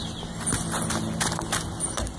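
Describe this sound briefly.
Footsteps crunching on wood-chip mulch and scattered knocks on a metal play structure.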